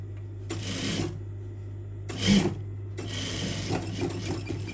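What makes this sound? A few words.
sewing machine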